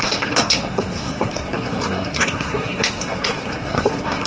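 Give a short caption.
Close-miked eating sounds: wet chewing and lip smacks with many quick, irregular clicks as people chew rotisserie chicken and grapes with their mouths near the microphone.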